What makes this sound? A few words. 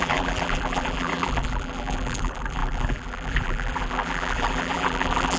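diesel engine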